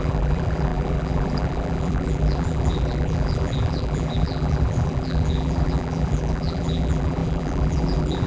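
Small birds twittering, a quick run of short high chirps lasting several seconds, over a steady low rumble of background noise.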